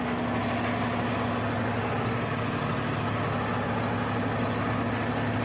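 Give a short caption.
Tractor engine running steadily, heard from inside the cab.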